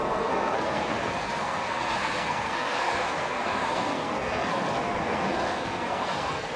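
Passenger train hauled by an electric locomotive passing close by at speed. Its wheels make a loud, steady rush of rolling noise on the rails, which falls away near the end as the last coaches go past.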